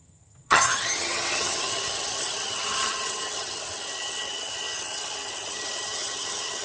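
Handheld circular saw starting up about half a second in and running steadily, cutting through a wooden board.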